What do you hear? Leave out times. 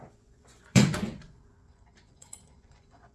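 A few knocks as wooden boards are handled.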